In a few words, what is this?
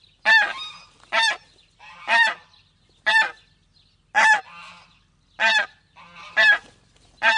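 goose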